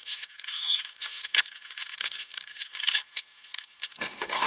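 Electric screwdriver whining as it drives screws into an RC car's plastic front bumper, with short runs of the motor and clicks over the first second or so. Scattered clicks and plastic rattling follow as the parts are handled.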